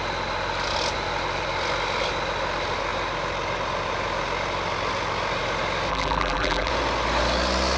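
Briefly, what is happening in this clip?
Large John Deere four-wheel-drive tractor's diesel engine running steadily with a high whine.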